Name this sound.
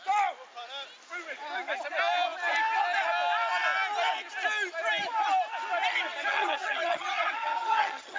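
shouting crowd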